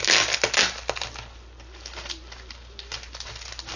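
Plastic packaging crinkling as a boxed collectible is unwrapped, with several loud crinkles in the first second and then faint scattered handling ticks. A faint low, wavering hum-like tone comes briefly about two seconds in and again near the end.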